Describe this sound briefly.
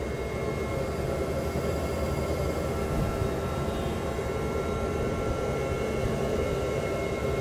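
Cooling fans of a home-built 24 V sine-wave inverter running steadily with the inverter under load, with a faint steady high whine.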